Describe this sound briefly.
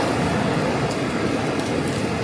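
Steady rain falling, heard from under a large fabric canopy.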